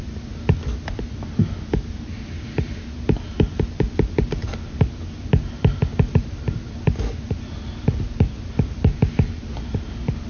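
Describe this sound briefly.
Stylus tip tapping and clicking on an iPad's glass screen in quick, irregular short strokes while ladders are drawn, over a steady low hum.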